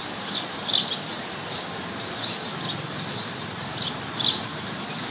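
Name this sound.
bird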